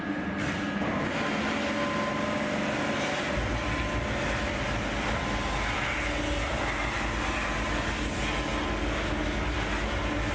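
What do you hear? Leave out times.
Loud, steady mechanical noise with a constant multi-tone hum, like machinery running in a workshop. A deep low rumble cuts in and out several times.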